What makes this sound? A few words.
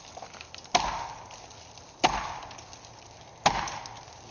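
hammer blows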